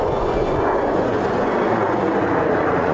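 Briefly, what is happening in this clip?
Jet engines of a four-ship formation of F-16 Fighting Falcons flying overhead.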